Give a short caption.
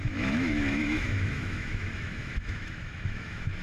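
Honda CRF450 motocross bike's single-cylinder four-stroke engine being ridden hard, revving up and down through gear changes, heard from a camera mounted on the bike.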